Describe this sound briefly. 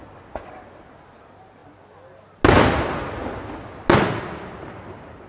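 Aerial firework shells bursting in a display, each bang echoing away slowly.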